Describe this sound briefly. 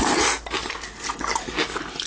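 Close-miked eating: a man chewing and slurping, with a spoon and chopsticks clicking and scraping against a glass bowl as he finishes the last of the sauce.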